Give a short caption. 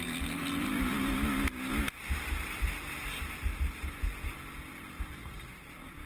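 A motocross bike's engine heard close up from on board, revving up and falling back again and again as it is ridden round a dirt track. Wind buffets the microphone, with knocks from the bumps.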